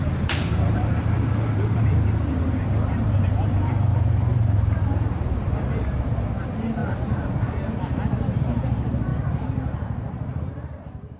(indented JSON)
{
  "title": "Calçadão de Londrina: Loja e vendedores informais - Loja e vendedores informais / Store and informal vendors",
  "date": "2017-05-29 14:12:00",
  "description": "Panorama sonoro: vendedor de cintos, meias e carteiras utilizando um dos cintos para produzir estralos como forma de chamar atenção. Ele se localizava, junto com outros vendedores informais, em frente à uma grande loja de departamentos em uma esquina nas proximidades da Praça Marechal Floriano Peixoto. Essa loja, com alto-falantes instalados em sua marquise, estendia ao Calçadão a emissão de todas as músicas e chamados emitidos no interior do estabelecimento.\nSound panorama:\nSeller of belts, socks and wallets using one of the belts to produce estrals as a way to draw attention. He was located, along with other casual vendors, in front of a large department store on a nearby corner of Marechal Floriano Peixoto Square. This store, with speakers installed in its marquee, extended to the Boardwalk the emission of all the songs and calls emitted inside the establishment.",
  "latitude": "-23.31",
  "longitude": "-51.16",
  "altitude": "615",
  "timezone": "America/Sao_Paulo"
}